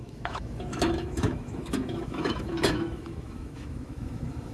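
Plastic delivery-bin flap of a Coca-Cola bottle vending machine clattering as a plastic bottle of Coke is pulled out: a handful of sharp clicks and knocks over a steady low hum.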